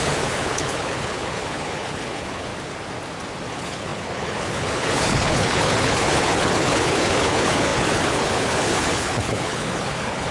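Strong gusty wind buffeting a tent, easing off and then surging into a heavy gust about five and a half seconds in, with a couple of short knocks near the end.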